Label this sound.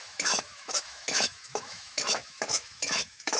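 stirring pan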